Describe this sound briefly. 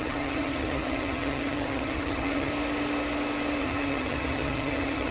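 Steady machine hum with one strong droning pitch and a few fainter high tones, unchanging throughout.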